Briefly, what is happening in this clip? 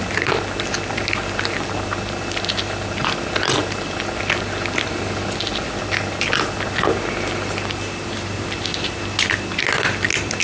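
A cat crunching dry kibble: irregular crisp crunches with pauses between them, now single, now in quick clusters of several bites.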